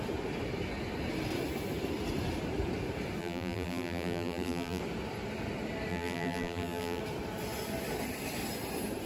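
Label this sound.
electric train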